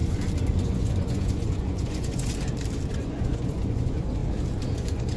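Steady low rumble of a tour coach's engine and tyres, heard from inside the passenger cabin as it drives.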